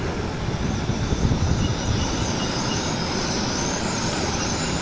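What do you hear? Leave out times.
Eggs and tomato sizzling in a hot black wok-style pan.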